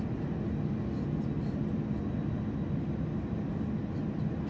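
Airliner's jet engines running at low taxi power, heard inside the cabin as a steady low hum.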